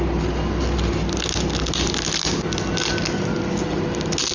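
Crisp deep-fried rice paper with seaweed crackling and snapping as it is broken apart by hand. There is a cluster of sharp cracks about one and a half seconds in, a single snap a little later, and another short burst near the end.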